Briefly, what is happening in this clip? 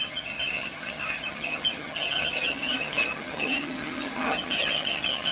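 Crawler bulldozer's steel tracks squealing, many short high squeaks over and over as the machine moves, over a steady low drone.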